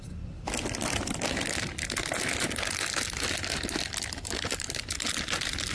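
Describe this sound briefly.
A plastic noodle packet being crinkled and torn open by hand.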